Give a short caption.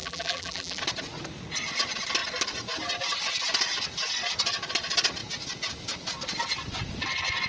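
Arc welding crackling and hissing on a galvanized steel water-heater tank.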